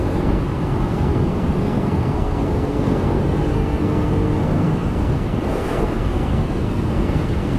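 Ducati Monster 821's L-twin engine running at steady road speed, mixed with wind rushing over the microphone. The engine's pitch holds steady, then shifts briefly about four and a half to five and a half seconds in.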